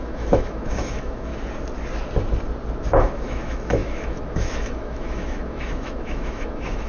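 Silicone spatula stirring and scraping a thick, dough-like bath truffle mixture in a ceramic bowl, in irregular strokes with a few knocks; the loudest knock comes about three seconds in.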